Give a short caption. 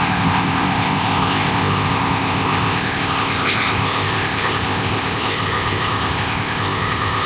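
New Holland combine harvester running steadily while it cuts and threshes standing wheat: a loud, even engine drone with a strong low hum and the rush of the threshing works, blowing chaff out the back.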